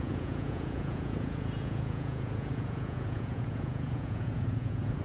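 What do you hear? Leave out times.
Motorbike and car engines running in slow traffic through a flooded street, a steady low hum, with water sloshing and splashing around the wheels.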